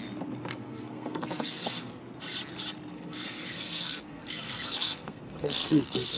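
Spinning fishing reel cranked in short bursts, about once a second, a whirring, ratcheting mechanical sound as a fish is played on a bent rod.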